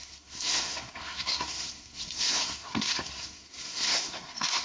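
Water being bailed from a muddy pool with a plastic bucket: repeated scoop-and-throw splashes. There is a sharp knock about three seconds in.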